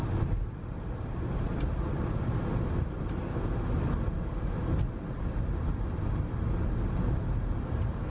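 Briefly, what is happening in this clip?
Car driving along: a steady low engine hum and road noise from the tyres.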